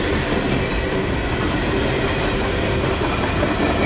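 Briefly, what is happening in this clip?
Empty freight flatcars rolling past close by: a steady, loud rumble of steel wheels on rail with clickety-clack over the joints.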